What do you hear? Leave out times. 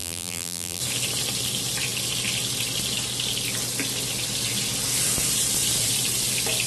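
Hot oil sizzling in a kadhai as fried tomato halves are lifted out with a ladle: a steady hiss, with a few faint clicks of the ladle.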